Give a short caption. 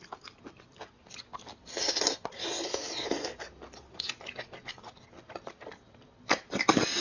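Close-miked eating sounds: marrow being sucked and slurped out of short sauce-coated bone sections, with wet chewing and many small mouth clicks.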